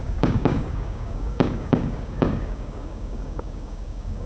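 Sharp, irregular cracks from the small bursts a No. 8 aerial firework shell sets off as it climbs: about six in the first two and a half seconds, then one faint crack.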